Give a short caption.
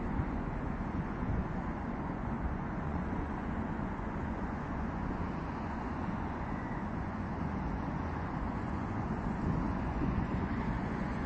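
Steady road traffic on a wide multi-lane avenue, cars driving past.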